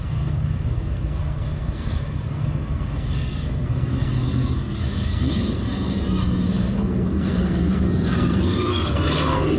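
Arrma Felony 6S electric RC car running on its brushless motor, the motor whine and tyre noise slowly getting louder, with a sharp rising whir about nine seconds in as it speeds up.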